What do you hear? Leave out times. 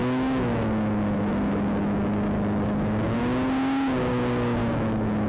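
Bickle Built Outlaw 600's 600 cc two-stroke snowmobile engine, heard very loud from onboard.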